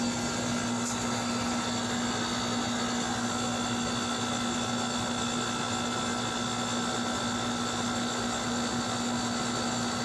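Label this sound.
hum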